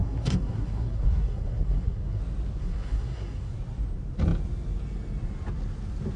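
Steady low engine and road rumble inside a slowly moving car or truck cab, with two sharp knocks, about half a second in and about four and a half seconds in, and a couple of fainter ones after.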